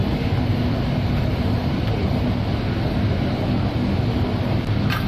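A steady low mechanical rumble with a faint hum, with a few sharp clinks of cookware about five seconds in.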